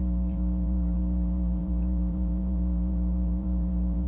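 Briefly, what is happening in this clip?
Loud, steady electrical mains hum with a buzzy stack of overtones, unchanging throughout.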